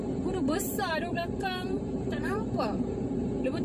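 A woman talking inside a car cabin, over the car's steady low engine and road rumble.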